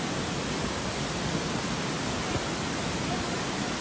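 Waterfall in flash flood, swollen with muddy storm runoff: a steady, loud rush of falling water.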